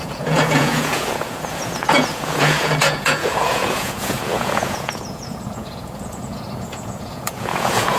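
Split firewood being handled by a wood-burning tent stove: rustling of wood and clothing, with a few sharp knocks of wood on wood around the middle and another near the end.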